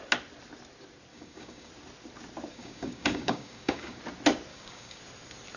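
Scattered sharp clicks and taps as a Torx screwdriver and the Jura ENA 4 espresso machine's metal and plastic casing are handled: two right at the start, then four more spread between about three and four and a half seconds in.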